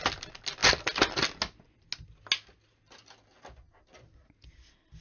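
Clear plastic blister tray crackling and clicking as hands handle it and work the action figure free. The crackling is dense for the first second and a half, then turns into a few scattered clicks and taps.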